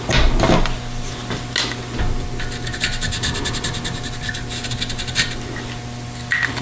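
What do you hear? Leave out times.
Small steel parts handled at a bench vise: scattered sharp clicks and taps.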